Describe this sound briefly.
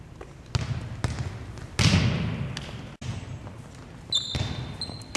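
A volleyball is struck and bounces on a hardwood gym floor.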